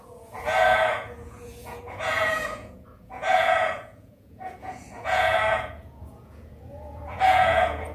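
A chicken calling repeatedly: about five short pitched calls, each roughly half a second long, a second or two apart.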